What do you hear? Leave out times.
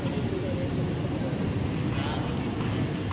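Indistinct voices and the general bustle of people working, a steady murmur with no clear words.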